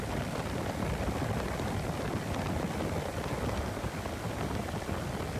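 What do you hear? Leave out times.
Viking 130 aircraft engine running with its propeller turning.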